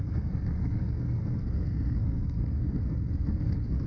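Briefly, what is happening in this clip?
Honda CB500X parallel-twin motorcycle cruising at highway speed: steady wind rush over the microphone with the engine's drone beneath it, holding an even pace with no gear changes.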